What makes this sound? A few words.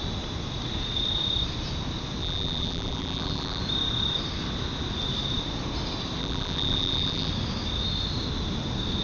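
insect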